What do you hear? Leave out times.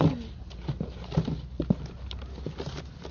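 Rummaging through a box of cosmetics products: irregular clicks and knocks of plastic bottles and packaging being moved and picked up.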